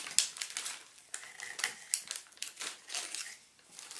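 Clear plastic parts bag crinkling and rustling as it is handled, in irregular bursts of crackles and clicks that are densest in the first second and thin out towards the end.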